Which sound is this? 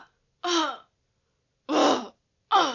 Sound effects > Human sounds and actions
Henchman #7 Fight Vocalizations
Send us what you use it in! We'd love to see your work. Check it out here!
combat, enemy, fighting, gasp, goon, Henchman, punch, thug